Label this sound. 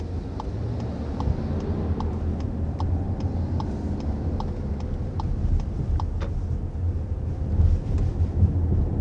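car turn signal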